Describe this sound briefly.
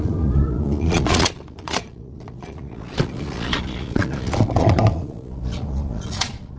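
Plastic toy pump-action airsoft gun being handled: a series of short clicks and rattles from its parts.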